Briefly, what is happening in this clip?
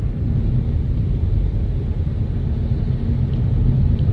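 A car driving on a snow-covered road: a low rumble of engine and tyres that grows gradually louder as it gathers speed.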